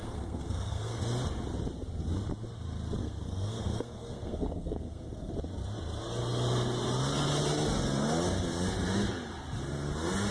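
Ski-Doo Tundra snowmobile engine revving as the machine rides past, its pitch climbing and loudest about seven and a half seconds in, then dropping in pitch and fading near the end.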